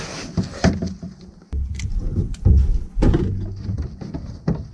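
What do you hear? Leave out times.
Scattered knocks, clicks and thumps of handling on a fishing boat's deck.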